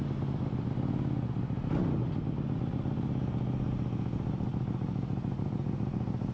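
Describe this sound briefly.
QJMotor SRV400 V-twin motorcycle engine running under way, heard from the rider's seat. It is steady throughout.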